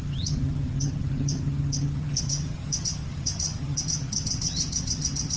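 A series of short, high animal chirps, spaced about half a second apart at first and speeding up to a quick run near the end, with one rising chirp near the start. A steady low rumble and a faint high hiss run underneath.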